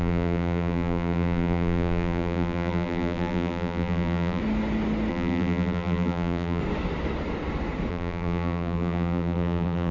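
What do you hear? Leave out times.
JR Hokkaido KiHa 201 series diesel railcar: after a quieter stretch with a few clicks.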